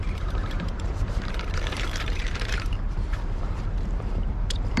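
Water trickling and lapping against a plastic fishing kayak's hull, in uneven gushes, over a steady low rumble. A few sharp clicks come near the end.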